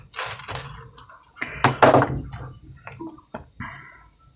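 A thin plastic seedling cell tray crackling and knocking as it is handled and the end of a marker is pushed into its potting soil to make planting holes. The loudest crack comes about one and a half seconds in.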